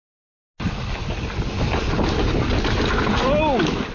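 Wind buffeting the microphone of a camera on a mountain bike riding downhill: a loud, dense, low rush that starts abruptly after a brief dead-silent gap. Near the end a short cry rises and falls in pitch.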